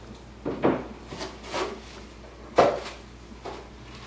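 Unpacking noise on a wooden tabletop: a string of short knocks and rustles as the power adapter and packaging are put down and handled, the loudest knock about three seconds in.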